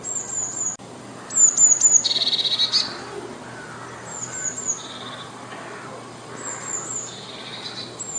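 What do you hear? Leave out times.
Eurasian blue tit singing.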